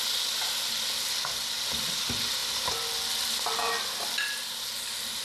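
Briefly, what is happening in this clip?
Chunks of homemade linguiça sausage sizzling steadily as they pre-fry in fat in a metal pot.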